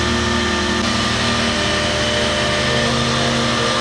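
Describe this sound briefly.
Steady running noise of a CNC router and its dust extraction: an even hum with several constant tones that does not change.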